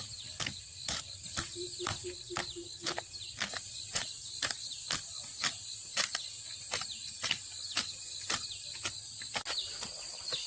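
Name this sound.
striking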